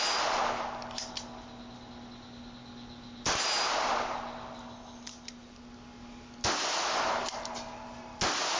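Four pistol shots from a Bond Arms Stinger double-barrel derringer-style pistol in .380 ACP, each a sharp report with a short ringing tail; the last two come less than two seconds apart. Faint clicks can be heard between the shots.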